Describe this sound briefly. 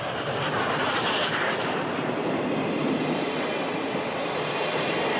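Steam locomotive C61 20 and five old-style passenger coaches rolling slowly past with the steam shut off: no exhaust beats, just the wheels clattering over the rail joints and some wheel squeal.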